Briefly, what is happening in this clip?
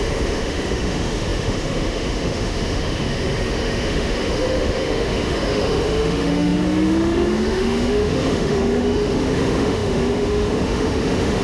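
Heavy wind rush over a nose-mounted camera on a Yamaha R1 sport bike at track speed, with the inline-four engine heard faintly underneath.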